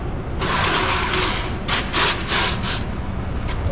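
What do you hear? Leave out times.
Foam spacer blocks scraped over a concrete floor and knocked into place.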